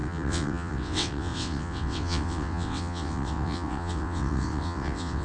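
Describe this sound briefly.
Red fox chewing a chicken leg.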